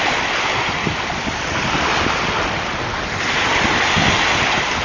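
Small ocean waves at low tide washing up a flat sand beach: a steady hiss of surf that swells twice as waves wash in. Wind buffets the microphone underneath.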